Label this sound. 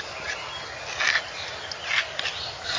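spoon scraping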